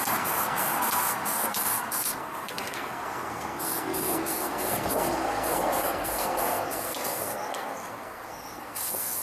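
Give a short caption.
Aerosol spray-paint can hissing in repeated short bursts as paint is sprayed onto lawn mower handlebars.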